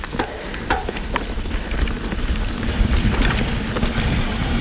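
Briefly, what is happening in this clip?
Riding noise from a Santa Cruz Hightower Plus mountain bike on a dirt singletrack: the tyres rolling over the trail and wind buffeting the camera microphone with a heavy low rumble.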